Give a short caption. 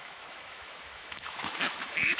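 A duck hooked on a spinning lure quacking and splashing on the water as it is reeled in, with short harsh quacks.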